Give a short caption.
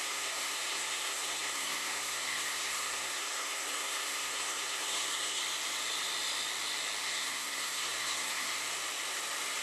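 Cordless drill running steadily with a small rotary carving burr in its chuck, the burr grinding into the wood of a hiking stick: a steady motor whine over a continuous hiss of cutting.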